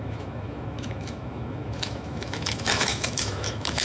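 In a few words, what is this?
card pack wrapper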